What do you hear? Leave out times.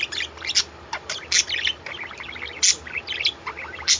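Budgerigar chirping.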